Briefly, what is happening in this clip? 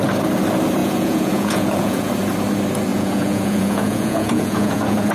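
Kobelco hydraulic excavator's diesel engine running steadily under load while rocks knock, scrape and crack in its steel bucket and tumble into a truck bed.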